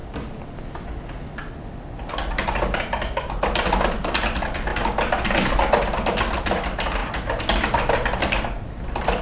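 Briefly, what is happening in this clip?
Typing on a computer keyboard.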